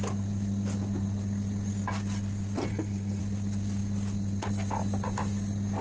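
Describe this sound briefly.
Light clicks and taps of flatbread being handled at the stove: a cooked lavash is lifted out of a nonstick frying pan onto a wire basket, and a fresh round of dough is laid in the pan. Underneath is a low steady hum.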